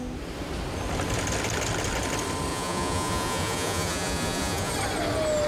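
A small machine mechanism running with a fast, fine clatter, joined about five seconds in by a motor whine that slides slightly down in pitch.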